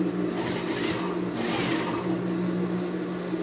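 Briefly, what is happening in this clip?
Electric sewing machine running steadily with a continuous motor hum as a seam joining two fabric bias strips is stitched.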